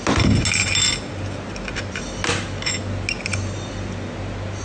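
Steel parts clinking against a steel chain sprocket and a sheet-metal plate as the sprocket assembly is taken apart by hand: a short ringing clatter about half a second in, a sharp click about halfway through, then a few light ticks.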